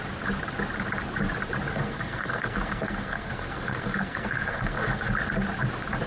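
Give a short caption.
Water lapping and gurgling along the hull of a folding kayak under slow tow, with many small irregular splashes.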